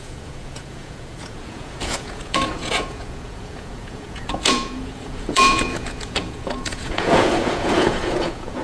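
Steel clutch parts being handled against a flywheel: three sharp metallic clinks with a short ring, the last two loudest, then a longer scraping rustle as a pressure plate is set in place.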